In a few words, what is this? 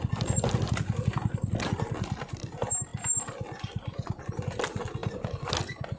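motorcycle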